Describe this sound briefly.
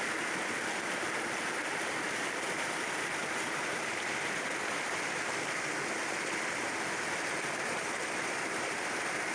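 Small stream cascading over boulders, water splashing steadily into rocky pools.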